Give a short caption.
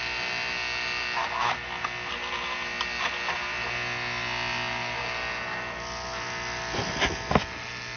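Solenoid vibrator of an American Flyer 771 cattle farm accessory buzzing steadily, shaking the toy cattle along the platform and up the ramp into the stock car, with a few short sharp clacks and rattles.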